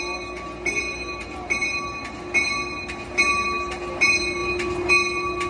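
Diesel passenger locomotive's bell ringing at a steady pace, a little more than one strike a second, as the train departs, with the locomotive's engine drone underneath.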